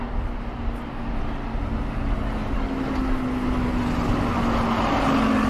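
A double-decker bus drives past. Its steady engine drone and tyre noise build up and are loudest as it goes by, near the end.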